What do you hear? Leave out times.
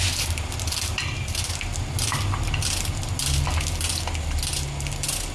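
Small red onions being peeled by hand: dry, papery crackles of onion skin and a few light clicks on a china plate, over a low steady rumble from the lit gas burner heating oil.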